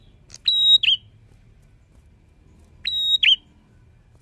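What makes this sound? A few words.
tailorbird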